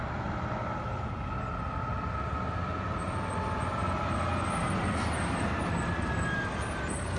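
Volvo semi-truck hauling crates of live chickens drives up and passes close by. Its diesel engine rumbles steadily under a whine that slowly falls in pitch, and faint high chirps join in from about halfway through.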